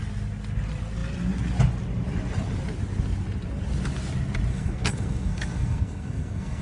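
Steady low rumble of a car driving slowly over bumpy grassland, heard from inside the cabin, with a few sharp knocks from the body as it jolts.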